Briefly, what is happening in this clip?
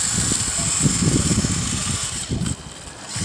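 Small electric drive motor and gearbox of a radio-controlled Bruder CAT compact wheel loader whining as it drives back and forth on gravel.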